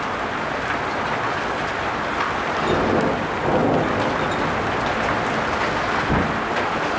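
Heavy thunderstorm rain pouring down in a steady hiss, swelling slightly a little after two and a half and three and a half seconds in.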